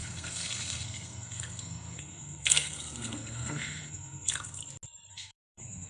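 Milk pouring in a stream into a stainless-steel saucepan, splashing and gurgling, with a couple of louder splashes; the pouring stops about four and a half seconds in.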